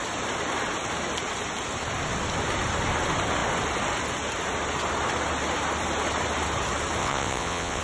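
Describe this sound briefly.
Heavy rain falling steadily on trees and grass, a dense even hiss.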